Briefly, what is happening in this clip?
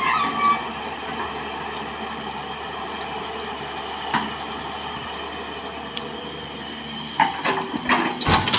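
Hyundai 210 excavator's diesel engine running steadily under hydraulic load as it digs and swings.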